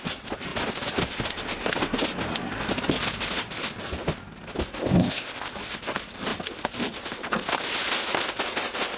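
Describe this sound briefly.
Plastic wrapping, polystyrene and cardboard packaging crinkling and rustling in a dense run of crackles and knocks as a bandsaw is unpacked, with a heavier thump late on.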